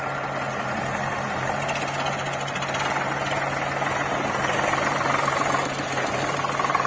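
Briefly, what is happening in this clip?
Diesel engines of an Eicher 485 farm tractor and a JCB backhoe loader running with a heavy, knocking clatter.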